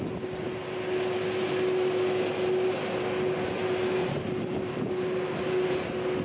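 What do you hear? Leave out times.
Airliner engines running.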